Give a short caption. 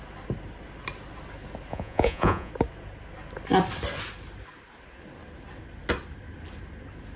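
Kitchen knife cutting through a soft steamed cake on a ceramic plate, the blade knocking against the plate in a series of short sharp clicks.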